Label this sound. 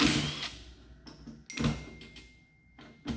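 cordless drill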